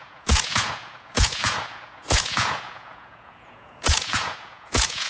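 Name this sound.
rifle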